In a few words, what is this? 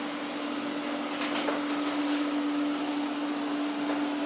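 room tone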